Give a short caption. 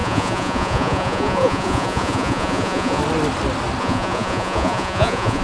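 Sportfishing boat's engine running steadily under way.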